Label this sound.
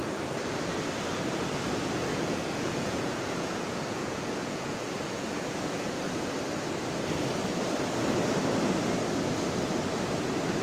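ocean waves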